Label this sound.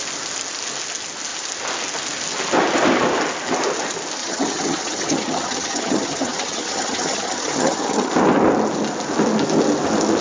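thunderstorm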